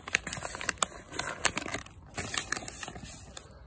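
A dog nosing through a box of crinkly shredded paper filler and plastic-wrapped treat packets, setting off a run of sharp rustles and crackles that thin out and fade near the end.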